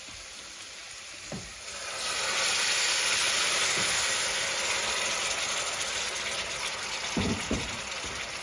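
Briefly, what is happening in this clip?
Water poured into a hot aluminium pan of chicken curry, hissing and sizzling as it hits the hot sauce.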